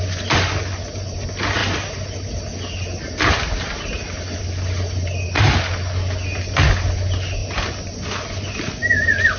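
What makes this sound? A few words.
outdoor ambience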